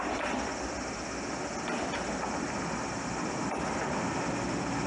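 A single-car diesel railcar drawing slowly toward the platform, its engine giving a steady running sound, with a few short sharp clicks from the train along the way.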